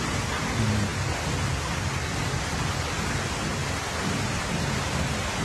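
A steady, loud rushing hiss spread evenly from low to very high pitch, cutting off suddenly near the end.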